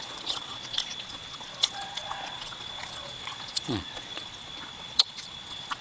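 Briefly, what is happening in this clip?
Close-miked chewing and sucking on soft-boned chicken feet, with many scattered wet smacking clicks and a short slurp.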